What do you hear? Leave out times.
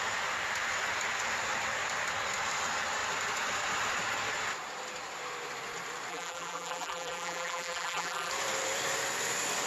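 Brass O-scale model Chicago & North Western E4 Hudson locomotive and its cars running on the track: a motor whine that slowly rises in pitch over the rumble and clatter of metal wheels on the rails.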